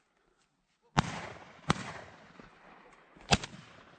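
Three shotgun shots, the first about a second in, the second under a second later and the third about a second and a half after that, each followed by a rolling echo.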